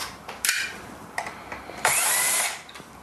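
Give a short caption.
A power screwdriver backing out the three screws that hold a coffee grinder's gearbox and motor assembly to its chassis.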